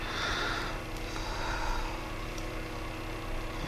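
A person breathing through the nose, about three slow breaths, while small plastic action-figure parts are worked together in the hands, with a couple of faint clicks. A steady low hum runs underneath.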